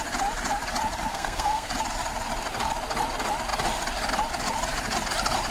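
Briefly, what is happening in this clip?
Electric motor and gears of a Tamiya Grasshopper RC buggy whining as it drives over grass, the pitch wavering up and down with the throttle.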